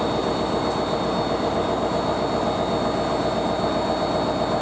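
NJ Transit PL42AC diesel-electric locomotive running as it rolls slowly along the platform: a steady, loud engine drone with a thin high whine over it.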